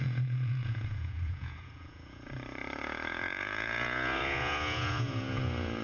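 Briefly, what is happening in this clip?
Mini motorcycle engine revving up and easing off again and again as it is ridden through tight turns, its pitch climbing with each burst of throttle and falling away.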